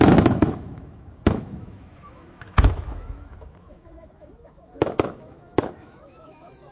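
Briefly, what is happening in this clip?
Aerial firework shells bursting overhead: a series of sharp bangs, each trailing off in a long low echo.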